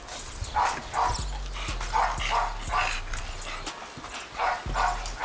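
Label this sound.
dog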